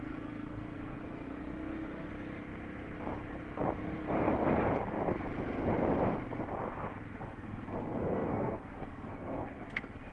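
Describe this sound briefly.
Enduro dirt bike engines.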